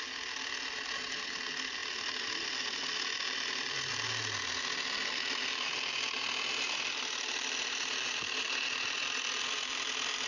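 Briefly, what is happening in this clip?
A 1:18-scale six-wheel RC truck's electric motor and gearbox whining steadily as it drives over loose gravel.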